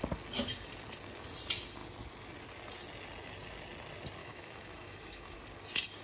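Light clinks and scrapes of a metal utensil against an enamelled cast-iron pot, a few scattered knocks with the loudest about five and a half seconds in.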